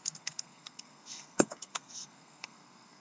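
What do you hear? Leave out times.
Typing on a Lenovo laptop keyboard in short spurts.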